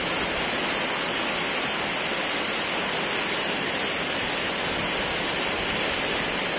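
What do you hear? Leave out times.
Heavy rain pouring steadily, a dense even hiss.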